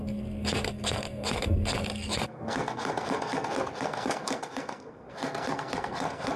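Airsoft rifles firing rapid bursts of sharp, snapping shots, several a second, with a short pause past the middle. A low steady hum under the first shots stops about two seconds in.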